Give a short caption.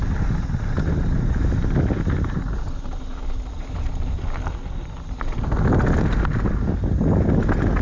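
Loud wind noise on the camera microphone during a fast mountain bike descent, with bike tyres rolling over a gravel and dirt trail.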